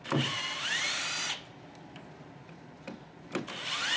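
Cordless drill backing out the screws that hold a vent-cutting template to the floor: two short runs, the motor's whine rising in pitch as it spins up, the second starting near the end.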